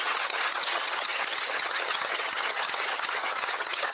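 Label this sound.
crowd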